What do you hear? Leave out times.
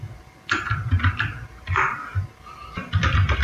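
Computer keyboard typing: keystrokes clicking in several short runs.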